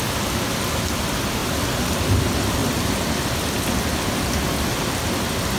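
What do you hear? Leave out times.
Torrential rain pouring steadily and evenly.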